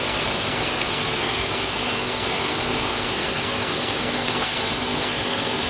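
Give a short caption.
Electrostatic powder-coating gun spraying polyester top-coat powder: a steady rushing hiss of air and powder with a steady machine hum underneath, unchanging throughout.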